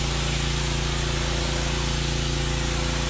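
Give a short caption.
Compact tractor's diesel engine running at a steady speed, with a constant low drone and a wide mechanical hiss over it.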